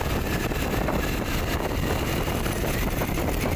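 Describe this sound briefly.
Steady wind noise buffeting the microphone of a moving motorcycle, mixed with the bike's engine and road noise.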